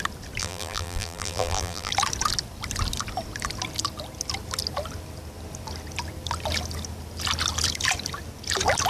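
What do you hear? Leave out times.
Feet kicking and splashing in swimming-pool water: irregular splashes and drips.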